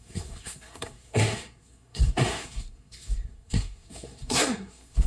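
Scattered light knocks and rustles of handling, with a few dull low thumps, as toy figures and plastic packaging are moved about on a table.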